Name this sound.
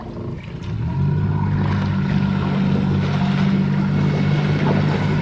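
outboard motor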